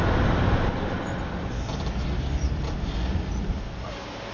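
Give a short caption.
Road noise inside a moving vehicle's cabin at speed.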